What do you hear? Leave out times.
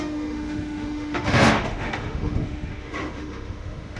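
GROWI firewood processor running with a steady hum, split firewood pieces clattering and knocking irregularly as they tumble along its conveyors.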